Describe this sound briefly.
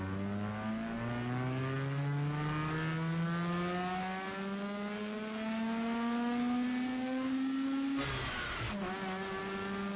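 Mazda RX-8's twin-rotor rotary engine heard from inside the engine bay, running steadily, easing off slightly.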